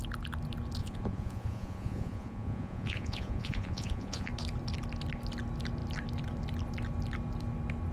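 Irregular small clicks and crackles, a short flurry at the start and then a dense run from about three to eight seconds in, over a steady low hum.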